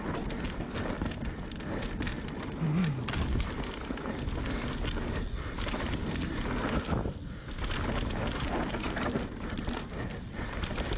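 Mountain bike descending a rough dirt trail: a continuous rumble of tyres rolling over dirt and roots, with many sharp clicks and knocks from the bike rattling over the bumps.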